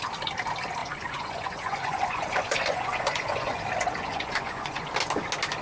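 Water sprinkling and trickling from a plastic bottle with holes poked in its top onto a miniature schnauzer standing in a plastic tub, as a pre-rinse before her bath, with a few sharp splashes along the way.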